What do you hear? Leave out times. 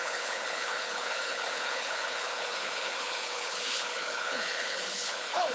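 Vacuum cleaner running steadily with a constant hum, its hose nozzle held against a bare scalp to suck up loose hair.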